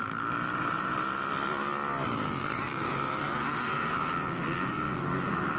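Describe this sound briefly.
Motocross dirt bike engines running around the track, their pitch rising and falling again and again as riders rev and shift. A steady high whine runs underneath throughout.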